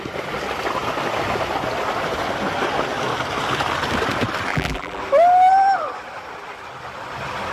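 Water rushing down a water slide around a sliding rider, a steady spray noise with water hitting the camera. A knock about four and a half seconds in, then a rider's long held cry about a second later.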